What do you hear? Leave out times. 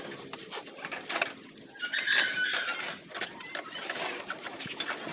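Light metallic clicks and taps as a motorcycle's front fork tubes are handled and slid back into the fork clamps.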